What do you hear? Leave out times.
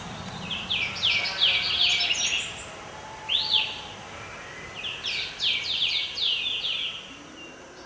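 Songbirds singing.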